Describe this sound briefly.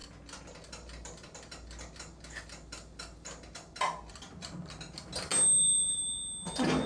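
Kitchenware clattering.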